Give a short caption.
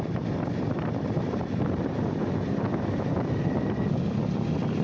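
Honda CBR250R single-cylinder engine running under way, heard under heavy wind rush on the microphone.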